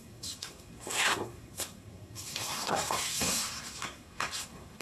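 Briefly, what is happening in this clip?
Glossy catalogue pages handled by hands with long nails: quiet, close paper rustling and crinkling as pages are turned and rubbed, with many short clicks and scratches.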